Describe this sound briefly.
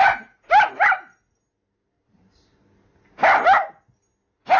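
Small dapple dachshund barking at a lemon half held out to it: about eight sharp, loud barks, singly and in quick pairs.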